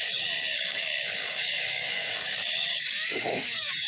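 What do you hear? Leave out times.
Dremel rotary tool with a small cut-off wheel cutting a thin strip of handle-scale material: a steady high whine whose pitch wavers as the wheel bites. The footage is sped up, so the motor sounds faster than it actually runs.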